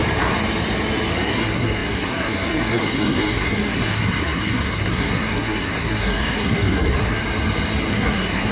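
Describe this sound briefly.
Intermodal container freight train rolling past close by: a steady rumble of the wagon wheels on the rails, with a thin, steady high squeal from the wheels.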